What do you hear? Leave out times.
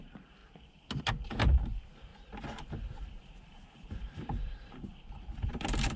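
Clicks, rattles and short scrapes of a 10 mm socket tool working loose the bolts and screws that hold a car's factory head unit in the dash. They come in irregular clusters.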